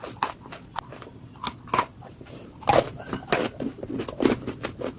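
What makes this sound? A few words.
chalk eating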